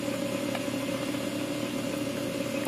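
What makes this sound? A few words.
hum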